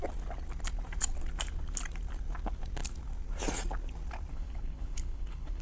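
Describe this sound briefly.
Close-miked eating: biting and chewing boiled pork belly.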